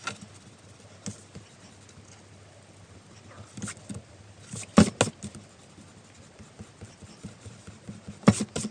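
Rubber eraser rubbing pencil lines off paper in short scratchy runs of strokes, the loudest around the middle and a quick run of strokes near the end, with the paper rustling under the hand.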